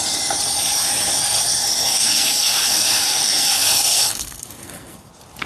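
Water spraying from a garden hose's pistol-grip spray nozzle, a steady hiss that stops about four seconds in.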